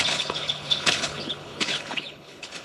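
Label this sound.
fowl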